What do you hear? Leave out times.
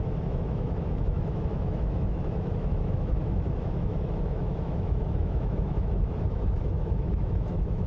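Steady engine and road noise inside the cab of a conventional semi-truck cruising at highway speed, a constant low rumble with no change in pitch.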